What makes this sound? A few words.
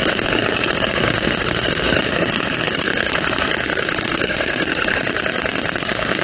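model engine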